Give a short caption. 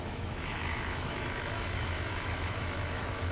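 Model train running on a layout, a steady motor hum with a low rumble.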